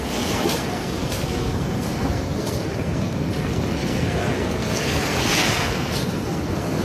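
Wind rumbling on the microphone over the gentle wash of small waves at the water's edge, with a louder hissing swell about four and a half to five and a half seconds in.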